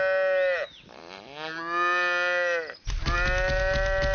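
Cow mooing: long, drawn-out moos, the end of one, then a second, then a third starting about three seconds in with a low, rapid rattling rumble under it.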